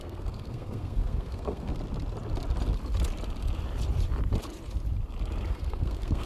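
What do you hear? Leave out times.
Kona Process mountain bike descending a dirt singletrack at speed: a steady low rumble of wind on the microphone and tyres on the dirt, broken by frequent sharp knocks and rattles as the bike hits roots and bumps.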